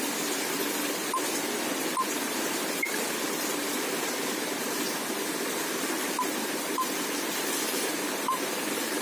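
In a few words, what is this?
parakeet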